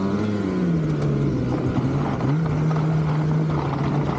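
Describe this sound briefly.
2024 Polaris 9R snowmobile's two-stroke twin engine running under throttle while the sled climbs a rocky trail.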